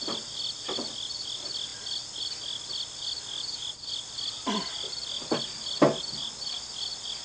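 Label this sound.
crickets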